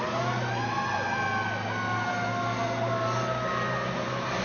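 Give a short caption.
Several fire engine sirens sounding together and overlapping.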